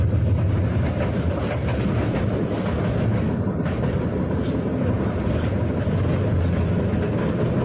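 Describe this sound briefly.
Cabin noise of a KTM-28 (71-628-01) tram running at speed: a steady low rumble of the wheels and running gear on the rails.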